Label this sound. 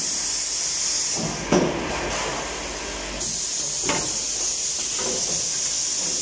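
woodworking machine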